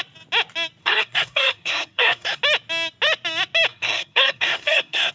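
Metal detector sounding a rapid series of short, warbling tones, about four a second, some rising and falling in pitch and some flat, as its coil is held over a target in a dug hole.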